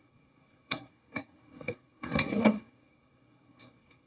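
Metal plate-loaded dumbbells clinking as they are picked up and lifted: three sharp clinks a second or so in, a louder, longer burst of sound around the middle, and one faint click near the end.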